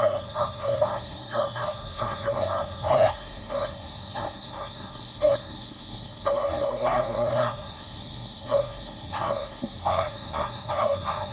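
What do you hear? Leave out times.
A pack of rabbit hounds baying and yelping while running a rabbit. Many short cries overlap.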